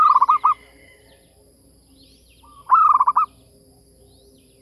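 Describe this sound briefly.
Zebra dove (merbuk) calling, as played for a lure call.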